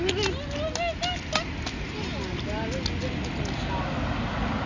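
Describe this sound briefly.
Toddlers' feet splashing and slapping in a shallow rain puddle on asphalt, in short scattered splashes.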